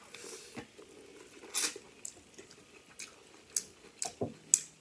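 Chewing and biting corn on the cob: wet, squishy mouth sounds with a few short, sharp smacks and clicks scattered through.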